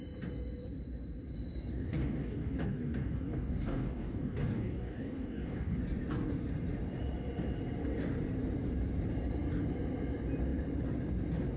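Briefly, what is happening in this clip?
Container freight train rolling past: a steady rumble of wagons on the rails, with clicks from wheels passing over rail joints and short high wheel squeals now and then.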